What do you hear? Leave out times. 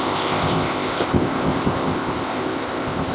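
Waves breaking and rushing water, a steady roar of surf, with wind buffeting the microphone.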